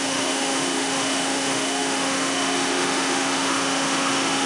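Greenworks 2000 PSI electric pressure washer running steadily with the trigger held open, its motor and pump giving a steady hum and faint high whine under the hiss of the water jet from a 40-degree nozzle. A pretty quiet unit, reading about 80 to 83 dB at three feet.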